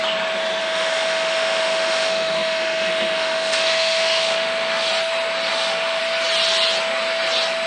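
YikTOL pet grooming vacuum running on its third, highest suction setting: a steady whine over a rush of drawn-in air.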